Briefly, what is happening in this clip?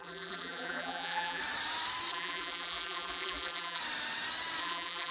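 FPV quadcopter's brushless motors, heard from the drone's own camera.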